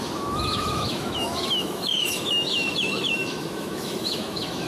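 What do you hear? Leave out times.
Small birds chirping in quick, repeated short notes, with scattered sharp clicks.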